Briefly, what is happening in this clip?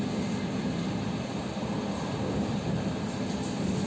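Suburban electric train running along the line, heard from inside the passenger car: a steady rumble of wheels on track.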